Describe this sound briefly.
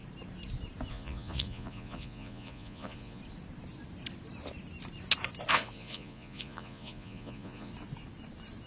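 Eating at a table: scattered light clicks of metal spoons against a ceramic soup bowl.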